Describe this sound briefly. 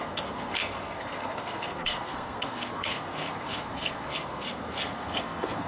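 Steel lug nuts being put on by hand onto the wheel studs through the legs of a hub puller: a run of light metallic clicks and clinks.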